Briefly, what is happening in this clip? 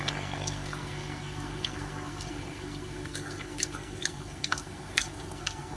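Chewing and lip-smacking of people eating soft durian flesh, heard as many small scattered clicks, over a low engine hum that slowly fades away.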